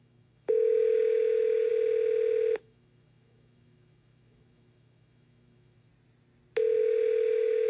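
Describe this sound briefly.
Telephone ringback tone on an outgoing call.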